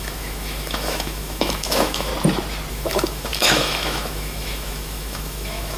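Homemade glue slime being squeezed and kneaded by hand in bowls: scattered soft squelches and a few short sharp clicks, the loudest about three and a half seconds in.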